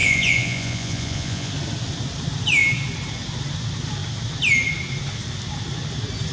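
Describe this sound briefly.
A bird calling outdoors.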